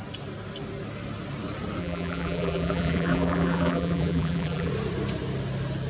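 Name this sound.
vehicle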